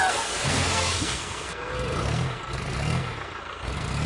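Truck engine labouring, swelling and easing about four times, with a burst of hiss at the start.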